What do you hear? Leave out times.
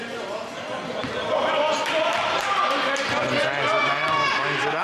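A basketball dribbled on a hardwood gym floor, repeated bounces mixed with the voices of players and spectators, echoing in a large gymnasium.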